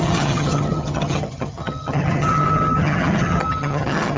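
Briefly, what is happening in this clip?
Caterpillar excavator tracking in reverse over an old Toyota pickup, its engine running under sharp cracks and crunching as the truck's body is crushed beneath the tracks.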